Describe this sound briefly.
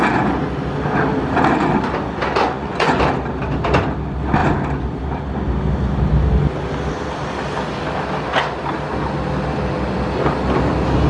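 Hydraulic excavator's diesel engine running under load as it digs and swings buckets of dirt to a dump truck, with a steady hum over the engine.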